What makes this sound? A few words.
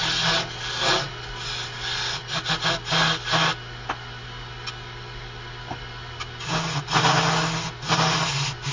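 wood lathe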